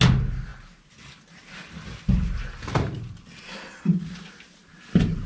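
A series of dull knocks and scrapes, about five over a few seconds, from a man's body and gear bumping rock as he squeezes and climbs through a narrow cave passage.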